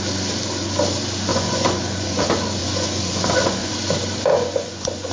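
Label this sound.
stir-frying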